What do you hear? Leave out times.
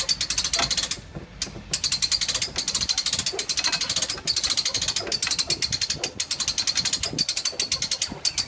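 Winch ratcheting as it hauls a refrigerator up onto a trailer.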